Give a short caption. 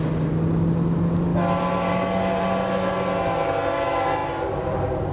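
An approaching diesel freight locomotive sounds its air horn in the grade-crossing pattern: two long blasts, a short one and a final long one, over the low running of the engine.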